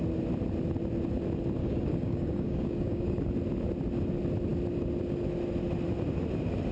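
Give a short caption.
Honda CBR1000RR sportbike's inline-four engine cruising steadily, heard on board the bike, its note drifting slowly up and down with the throttle. A heavy, steady rush of wind and road noise lies over it.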